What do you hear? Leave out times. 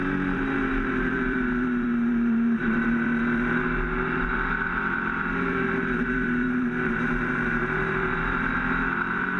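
Triumph Speed Triple RS 1050's inline three-cylinder engine running at road speed, its pitch rising and falling slowly with the throttle.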